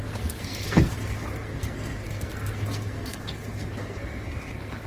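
Water lapping against a small boat's hull over a steady low hum, with a single knock about a second in.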